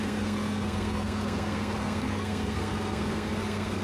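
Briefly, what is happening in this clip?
Steady mechanical drone of a bakery's gas-fired bread oven burner and wall exhaust fan running, a constant hum with a rushing noise over it.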